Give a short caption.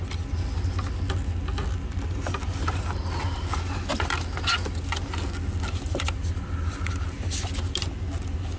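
Small plastic and metal clicks and rattles as the antenna plug is pressed and worked off the back of a BMW E90 radio unit.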